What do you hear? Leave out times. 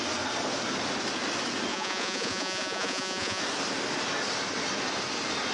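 Double-stack container well cars of a freight train rolling past close by: the steady, loud noise of steel wheels running on the rails.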